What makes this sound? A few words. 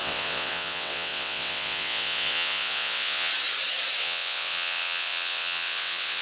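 steam locomotive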